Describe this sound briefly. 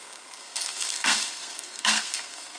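Food frying and sizzling in a pan while it is stirred.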